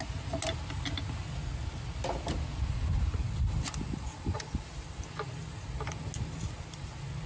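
Scattered sharp clicks and light knocks of plastic wiring-harness connectors being worked loose and unplugged from sensors on an engine's intake manifold, over a low rumble.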